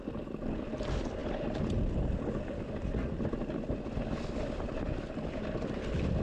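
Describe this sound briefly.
Mountain bike descending a rough dirt trail: steady rush of wind and tyre noise on the camera microphone, broken by frequent knocks and rattles as the bike hits bumps.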